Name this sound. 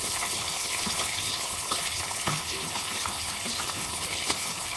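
frying onions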